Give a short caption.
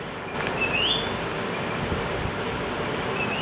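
A small animal's chirping call.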